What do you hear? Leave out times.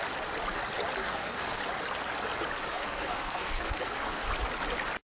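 Shallow stream running over stones, a steady rush of water with a few soft low bumps.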